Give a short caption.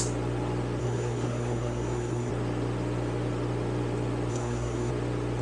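Scattered clinks and knocks of hand tools being picked up and set down over a steady electric motor hum.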